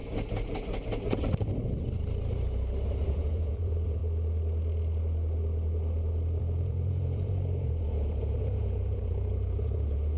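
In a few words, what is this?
aircraft engine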